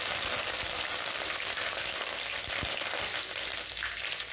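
Dried red chillies and curry leaves sizzling and crackling in hot oil in an aluminium kadai: the tempering for a fish curry. The hiss is loudest at first, right after they go in, and then settles slightly.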